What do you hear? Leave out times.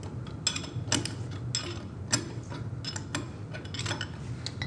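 M12 steel bolts and washers clinking against the metal mounting flange as they are fitted by hand to fasten an electric actuator to a stainless ball valve.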